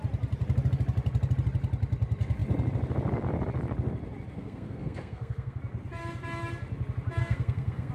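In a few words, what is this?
motorcycle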